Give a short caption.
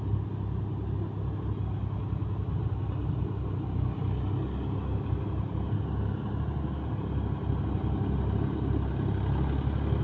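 Tractor diesel engine pulling a trolley heavily loaded with sugarcane, a steady low engine hum that grows louder as the tractor draws near.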